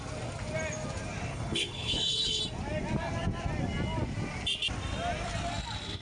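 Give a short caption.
Busy road with crowd chatter over passing motor traffic.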